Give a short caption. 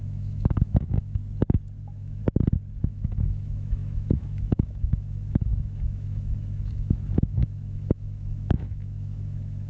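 Muffled underwater sound picked up by a submerged action camera.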